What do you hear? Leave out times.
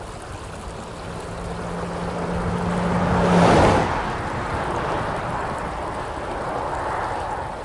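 River water flowing at a stony bank.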